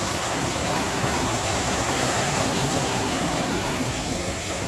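River water flowing steadily, heard as an even rushing noise.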